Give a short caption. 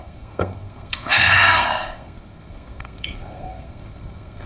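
A man drinking from a small plastic bottle of milk: quiet swallowing and small clicks of mouth and bottle.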